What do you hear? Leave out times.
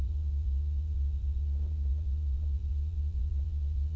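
Steady electrical mains hum, a low buzz at about 50 Hz with its overtones, from the recording chain rather than the scene; no other clear sound.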